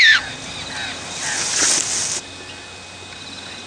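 A Silva fox whistle blown as a predator call to lure a feral cat. Its last squealing note rises and falls and ends about a third of a second in. A soft hiss follows near the middle, then only low background noise.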